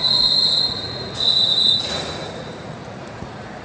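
Referee's whistle blown twice in a large hall, a one-second blast followed by a shorter one, as an official timeout is called.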